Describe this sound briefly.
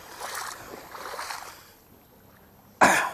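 Rustling and shuffling of people moving down a bank in the dark.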